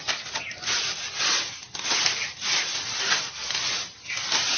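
Grass and weeds rustling and tearing as they are pulled up by hand, in a series of rustles about a second apart.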